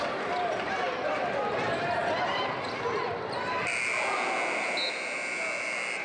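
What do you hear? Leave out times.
Gym crowd noise with a basketball bouncing on a hardwood court during play.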